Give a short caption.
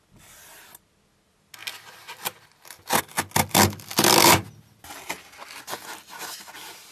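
Gloved hands handling a cardboard Amazon mailer envelope.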